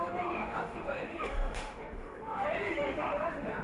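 People's voices in the hall throughout, with one sharp smack a little under two seconds in: a kickboxing strike landing on a fighter.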